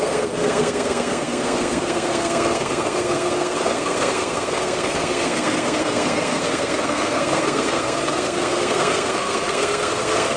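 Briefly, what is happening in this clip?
Go-kart engine running hard at close range, its pitch rising and falling repeatedly as the kart speeds up on the straights and eases off for the corners.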